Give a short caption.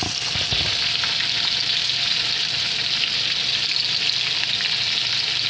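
Breaded chicken strips frying in a skillet of hot oil: a steady sizzle.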